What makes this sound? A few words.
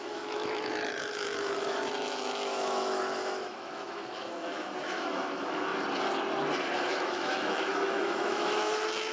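race car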